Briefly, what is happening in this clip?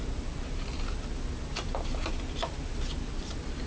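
Small craft snips cutting cardstock: faint, scattered snips of the blades.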